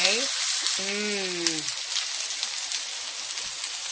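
Black bean burger patties frying, a steady sizzle with many small crackles and pops.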